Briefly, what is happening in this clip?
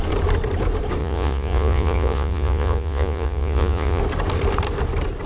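Onboard sound of a Traxxas RC car driving over gravel: a steady rumble of tyres on loose stones with wind on the microphone, sprinkled with many small clicks of stones.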